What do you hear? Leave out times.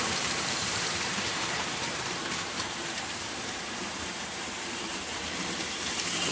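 Lionel tinplate toy trains running on metal track: a steady rumble and rattle of wheels and motors that swells louder several times as trains pass close by.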